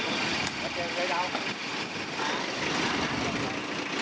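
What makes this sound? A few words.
truck engine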